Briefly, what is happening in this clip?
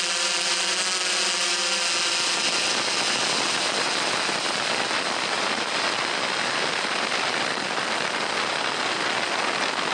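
DJI S1000 octocopter's eight motors and propellers droning steadily in flight, heard close from the camera it carries.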